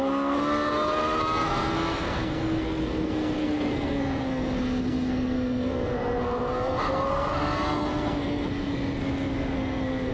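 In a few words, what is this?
motorcycle engine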